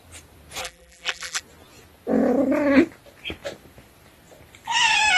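Cats meowing: a lower-pitched meow about two seconds in, and a higher meow falling in pitch near the end, with a few faint clicks between.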